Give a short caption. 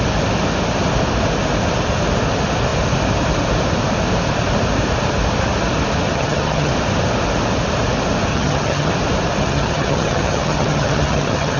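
Waterfall in flood, a heavy volume of muddy water pouring over a rock ledge onto boulders: a steady, loud rush of water that does not change.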